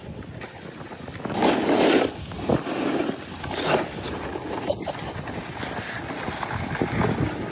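Snowboard sliding and scraping over snow in uneven surges, with wind on the microphone. There is a short thump nearly two and a half seconds in.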